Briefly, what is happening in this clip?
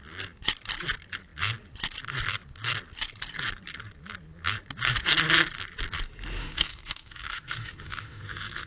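Rapid, irregular clicking and scraping of fishing line and tackle against an underwater camera housing as a lure is worked.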